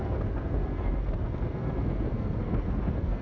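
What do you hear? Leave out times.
Honda CRF250L's single-cylinder four-stroke engine cruising at about 70 to 80 km/h, mixed with heavy wind rush on the microphone. The sound stays steady throughout.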